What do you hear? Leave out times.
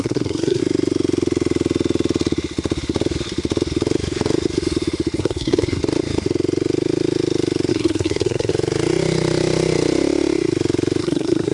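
Kawasaki KLX250SF's single-cylinder four-stroke engine running steadily as the bike rides a rough grassy trail, with scattered knocks from the ride.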